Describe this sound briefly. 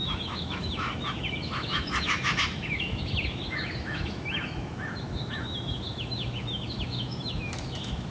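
Songbird singing.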